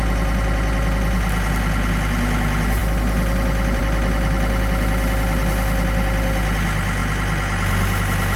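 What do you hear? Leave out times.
John Deere 325 skid steer loader's diesel engine running steadily while the loader picks up and lifts a round hay bale on a bale-slicer attachment.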